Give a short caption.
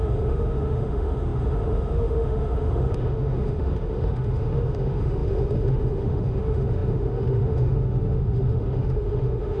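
Steady wind rush and tyre roar while a road bike rolls along wet tarmac, picked up by an action camera mounted on the bike.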